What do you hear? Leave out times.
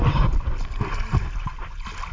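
Water splashing and trickling in an irrigation canal.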